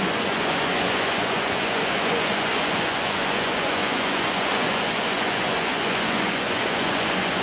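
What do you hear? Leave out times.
Continuous splashing of several freestyle swimmers racing in a pool, a steady rushing water noise with no breaks.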